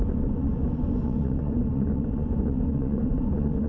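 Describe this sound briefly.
Steady wind and road noise on a road bike's onboard camera at about 20–25 mph: air rushing over the microphone and tyres running on asphalt.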